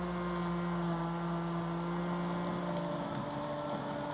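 Countertop blender motor running steadily at full speed, loud, blending chopped papaya and binahong leaves in water.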